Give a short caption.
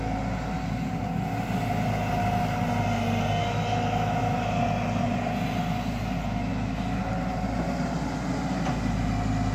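Diesel engine of a JCB tracked excavator running steadily under working load while it digs, with a steady higher tone over the engine.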